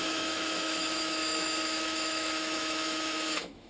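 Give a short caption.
A few sharp knocks and clatters.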